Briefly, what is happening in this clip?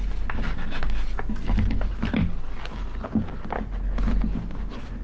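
Paper rustling and scraping as a kraft-paper envelope is slid into a notebook cover and the notebook is closed.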